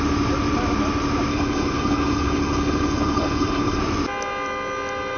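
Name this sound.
car horn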